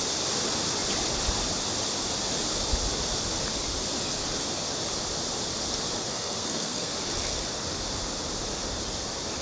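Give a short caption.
Steady outdoor hiss, strongest in the high register.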